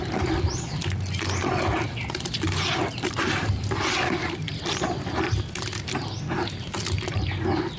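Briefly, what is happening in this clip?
Wet rice bran mash being squeezed and mixed by hand in a basin: irregular squelching and squishing.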